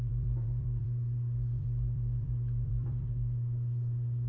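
A steady low hum, even in level throughout, with a few faint light clicks.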